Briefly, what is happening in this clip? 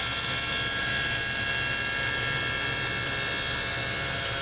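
Small water-circulation pump and ultrasonic transducer running in a water-filled jug. They make a steady high-pitched whine of many tones over a hiss. Some tones drift slowly in pitch, and the level gently swells and fades.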